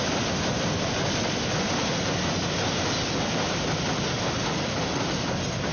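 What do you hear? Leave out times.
Passenger train crossing a steel truss railway bridge overhead.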